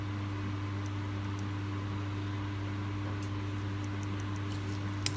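Steady low workshop hum, with a few sharp clicks and rattles a little after four and a half seconds in.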